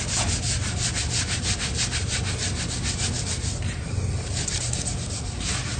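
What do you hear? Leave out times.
White cloth rag rubbed quickly back and forth on a UV-cured top coat over concrete, a scrubbing hiss of rapid, repeated strokes, as black forklift tyre marks are wiped off the floor.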